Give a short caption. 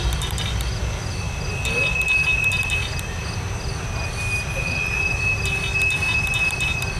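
Freight train of coal hopper cars rolling past: a steady low rumble of wheels on rail, with insects chirping in a rapid pulsing pattern over it.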